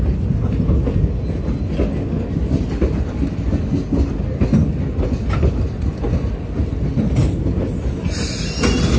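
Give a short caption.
Indian Railways sleeper-class passenger coaches rolling slowly past on a shunting move. The wheels rumble steadily, knocking over the rail joints.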